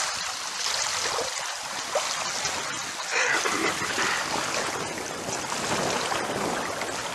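Wind blowing and river current washing steadily, with one short, sharp noise about three and a half seconds in.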